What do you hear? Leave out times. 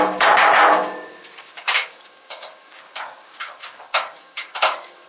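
Rapid rattling metal impacts as the steel rear fender trim is worked to bend it in and fit flush.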